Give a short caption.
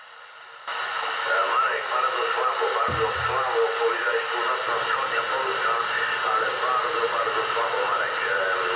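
CB radio in receive on upper sideband.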